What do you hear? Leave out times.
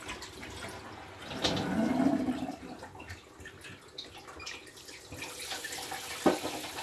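Water running from a kitchen tap into a sink, with a few sharp knocks.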